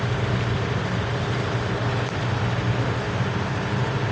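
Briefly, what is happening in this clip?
A motor vehicle's engine idling, a steady low hum that does not change.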